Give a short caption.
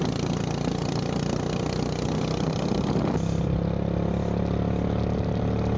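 Go-kart engine running steadily, its note shifting a few times with the throttle.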